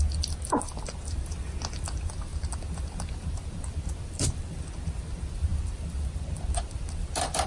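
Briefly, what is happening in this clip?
Rabbit lapping at the metal drinking tube of a cage water bottle, making rapid, steady clicking.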